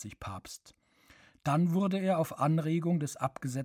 hornburg - vor der kirche
Produktion: Deutschlandradio Kultur/Norddeutscher Rundfunk 2009
Hornburg, Germany